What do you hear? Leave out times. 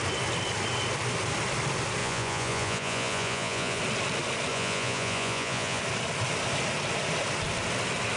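Shallow stream rushing over rocks: a loud, steady rush of water.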